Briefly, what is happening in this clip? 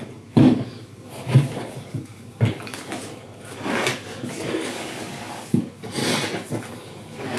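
Square plastic plant pots knocked and tapped against a tabletop and plastic tray while tomato seedlings are potted on, with faint rustling of compost between.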